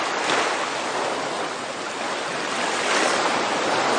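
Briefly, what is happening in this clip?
Ocean surf breaking and washing ashore.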